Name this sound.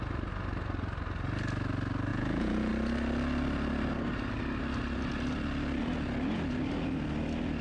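dirt bike engine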